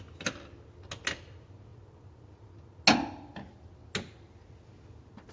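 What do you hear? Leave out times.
Hand tools and metal engine parts being handled at the front of the engine, around the oil pump: a scattering of short sharp clicks and clinks.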